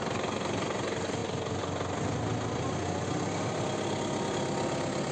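Diesel engine of an ELEX 81A backhoe loader running steadily with the throttle opened up.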